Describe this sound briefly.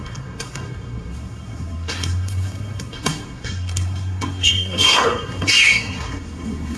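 Keys jangling and clicking against a metal post-office box door as it is unlocked and opened.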